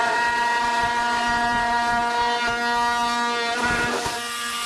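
Milwaukee cordless oscillating multi-tool running at full speed with a Q-Bit outlet box saw blade plunge-cutting a box opening in drywall: a steady, high buzz over a rough cutting hiss. The pitch wavers briefly about four seconds in, then settles again.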